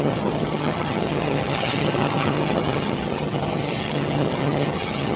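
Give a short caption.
Helicopter rotor and engine running steadily close by, the rotor beating fast and continuously.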